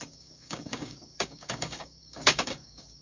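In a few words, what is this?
child crying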